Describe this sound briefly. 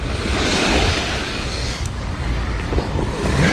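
Surf washing on the beach with wind on the microphone.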